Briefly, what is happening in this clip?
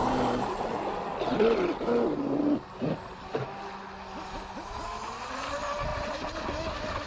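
Radio-controlled speedboat running fast across open water.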